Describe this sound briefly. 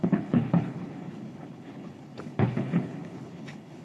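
Distant fireworks display.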